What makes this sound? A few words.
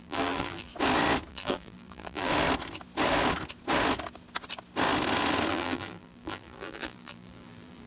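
sewing machine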